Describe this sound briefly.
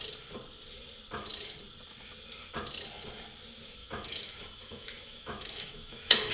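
Ratcheting tap handle clicking as a tap is worked by hand, stroke after stroke, cutting a thread in a steel part.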